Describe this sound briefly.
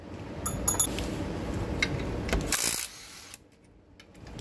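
Ratchet with a 14 mm socket on an extension loosening the bolts of the Toyota 2AR-FE engine's balance shaft assembly, in repeated spells of ratcheting with short pauses between.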